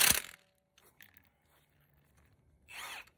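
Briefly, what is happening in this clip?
Cordless impact wrench with a 19 mm socket taking wheel lug nuts off one at a time.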